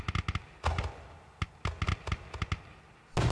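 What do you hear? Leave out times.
Fireworks going off.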